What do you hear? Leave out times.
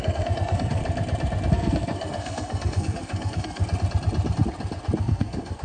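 Yamaha XT500's single-cylinder four-stroke engine idling.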